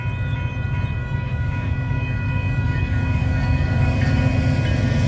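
Freight train's diesel locomotives approaching a grade crossing, the low rumble growing louder, with the crossing's warning bell ringing steadily over it.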